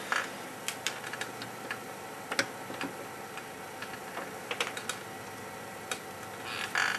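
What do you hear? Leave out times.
Light scattered clicks and taps of a metal BGA reballing stencil and its frame being handled and seated on the jig over a GPU chip.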